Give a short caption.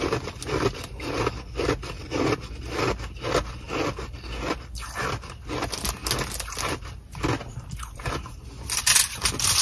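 Metal spoon scraping and chipping at a bag of hard, frozen-together Sonic nugget ice, in loud bursts of many quick strokes. Crunching of ice being chewed comes in between the scraping bursts.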